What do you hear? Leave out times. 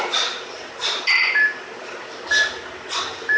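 Two 12 kg competition kettlebells clanking against each other, metal on metal, during two-arm long cycle reps: a handful of sharp knocks, each with a brief metallic ring.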